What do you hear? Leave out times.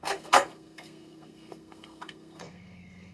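Sharp cracks and clicks of rusted sheet-steel floor pan on a Triumph Spitfire body shell being pulled and broken away, over a steady low hum.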